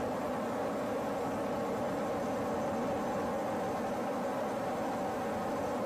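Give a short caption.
Aircraft engine droning loudly and steadily, a constant hum with a faint high whine above it.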